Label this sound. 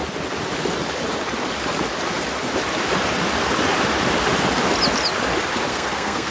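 ambience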